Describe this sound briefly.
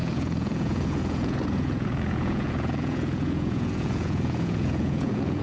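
Military helicopter rotors and turbine engines running loudly.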